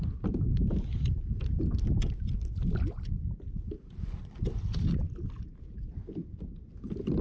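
Sea water slapping and splashing irregularly against a plastic kayak hull, over a steady low rumble of wind on the microphone.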